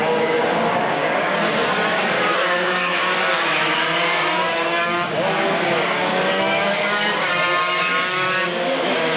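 Several Yamaha RX-King two-stroke race motorcycles running hard at high revs. Their engine notes overlap, each rising and falling in pitch through gear changes.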